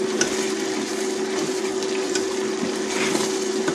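Onion-tomato masala sizzling and bubbling in an aluminium pot, with light scrapes and clicks of a steel ladle stirring it, over a steady low hum. The masala has fried to the stage where the oil separates.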